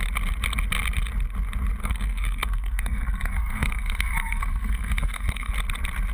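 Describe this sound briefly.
Mountain bike rolling fast down a loose gravel and stone track: tyres crunching and the bike rattling with many small clicks, under a steady low rumble of wind on the camera's microphone.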